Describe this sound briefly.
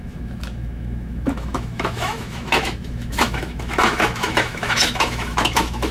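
Packaging from a trading-card box being handled.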